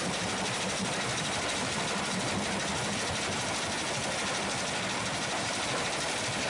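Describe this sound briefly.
Cassiterite sand separating plant machinery running: a loud, steady, unbroken mechanical din with a constant hiss, unchanging throughout.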